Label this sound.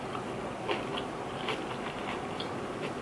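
cucumber eating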